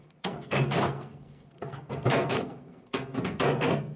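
Cordless drill/driver running in several short bursts as it undoes the screws holding a tumble dryer's rear drum panel.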